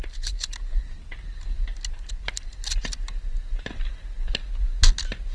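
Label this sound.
shotgun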